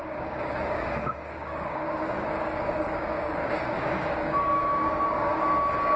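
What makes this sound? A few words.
machine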